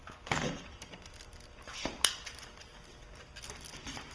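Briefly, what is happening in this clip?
Rubber hose being worked by hand onto an engine's coolant fitting.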